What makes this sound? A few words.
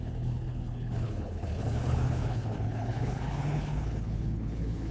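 truck engine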